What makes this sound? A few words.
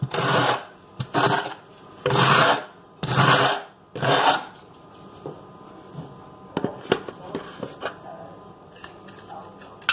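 trowel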